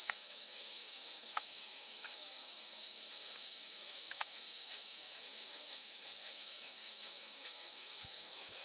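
Steady, dense, high-pitched chorus of summer insects, unbroken and even throughout, with a few faint short ticks in the first half.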